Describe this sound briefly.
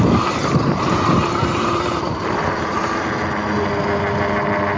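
Sur-Ron Light Bee X electric dirt bike under way: a steady whine from the motor and drive that drifts with speed, over tyre and wind rush.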